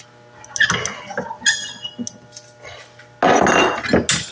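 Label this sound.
copper tubing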